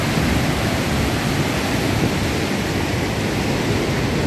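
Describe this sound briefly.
Turbulent, muddy floodwater rushing over rock ledges in rapids and cascades: a steady, even rush of water.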